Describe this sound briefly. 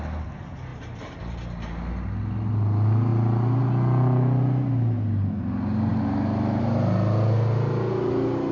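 Heavy truck engines running.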